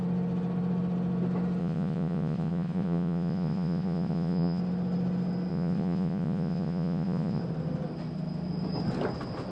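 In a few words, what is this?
diesel railcar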